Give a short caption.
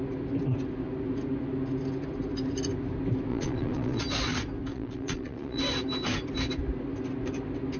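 Metal parts being fitted by hand: a few short clatters and rattles as a bicycle wheel's rear sprocket and its mounting bolts are set onto the hub, over a steady low hum.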